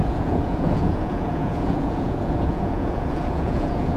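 Running noise inside a Shonan Monorail suspended monorail car in motion: a steady low rumble with a faint steady hum above it.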